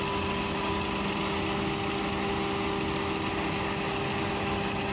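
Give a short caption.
Claas forage harvester running with a Kemper 345 six-row maize header fitted.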